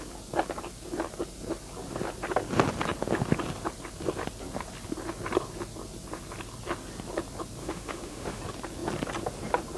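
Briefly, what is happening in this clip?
A person chewing a hand-fed mouthful of rice, spicy adobo and broccoli: many short, uneven mouth clicks and crunches of chewing.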